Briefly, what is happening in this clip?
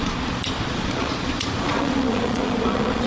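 Sharp plastic clicks as a lens is pressed and snapped into the frame of Mormaii Athlon 2 squash goggles: a handful of clicks.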